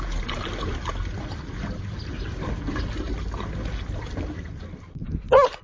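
Water pouring from a large upturned bottled-water jug into a plastic container. A dog barks once near the end.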